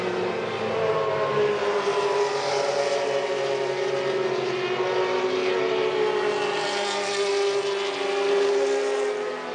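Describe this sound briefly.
Several Group C sports-prototype race car engines running on track at once, their overlapping pitches rising and falling as the cars accelerate and slow through the corners.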